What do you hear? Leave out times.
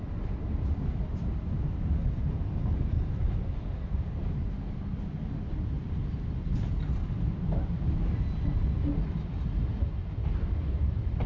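Electric suburban local train (EMU) pulling out of a station and running, heard from its open doorway: a steady low rumble with the wheels clacking over rail joints.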